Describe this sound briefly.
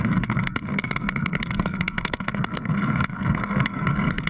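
Mountain bike riding, as picked up by a handlebar-mounted camera: a steady muffled rumble with constant rattling and knocking from the road.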